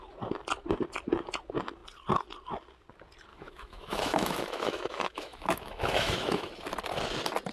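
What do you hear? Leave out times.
Compacted shaved ice dusted with matcha and milk powder being bitten and chewed.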